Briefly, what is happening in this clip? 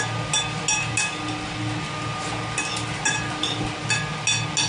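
Cutlery clinking against ceramic plates and bowls during a meal: a dozen or so short, ringing clinks at irregular intervals.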